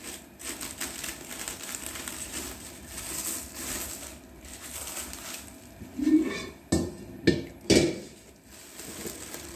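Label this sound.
plastic wrap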